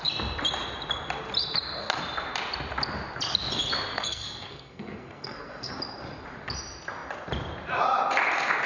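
Table tennis rally: the celluloid ball clicking quickly off bats and table, with short high squeaks of shoes on the wooden hall floor. Near the end a loud wash of crowd noise rises as the rally ends.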